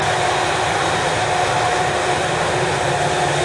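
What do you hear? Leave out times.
Claas Jaguar 980 forage harvester running under load as it chops maize.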